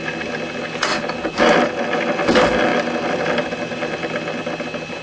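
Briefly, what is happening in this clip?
Small electric cooling fan inside the model jet's fuselage whirring steadily.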